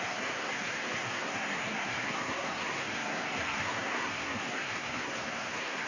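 Heavy monsoon rain pouring onto a flooded street, with the floodwater rushing: a steady, unbroken roar of water.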